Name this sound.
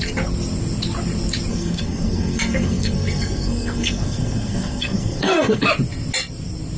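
cough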